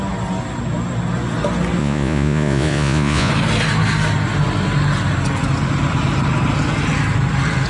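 A motor vehicle engine running steadily, growing louder about two to three seconds in.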